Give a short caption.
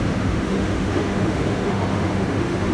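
Steady background noise of an open-air eatery: a continuous hiss with a low hum, with faint chatter under it.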